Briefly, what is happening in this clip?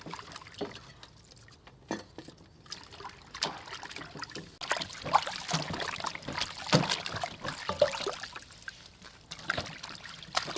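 Water splashing and trickling in a stainless steel bowl as leafy greens are swished and washed by hand. It is busiest for most of the stretch.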